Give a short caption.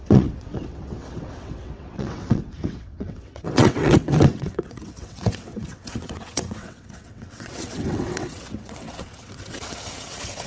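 Parcel unpacking: scissors cutting into a plastic mailer bag, and cardboard boxes handled with irregular sharp knocks and scrapes.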